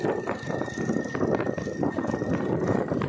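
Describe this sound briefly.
Ride noise from a moving motorcycle: wind buffeting the microphone in irregular gusts over the running engine and road.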